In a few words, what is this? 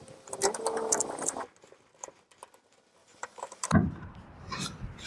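metal bracket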